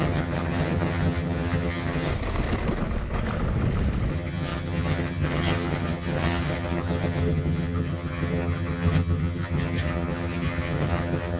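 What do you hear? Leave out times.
Steady wind rush on the microphone of a mountain bike being ridden along a trail, with scattered clicks and knocks from the bike over rough ground.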